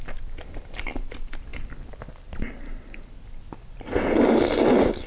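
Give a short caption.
Close-miked eating of bunmoja, thick chewy glass noodles in spicy broth.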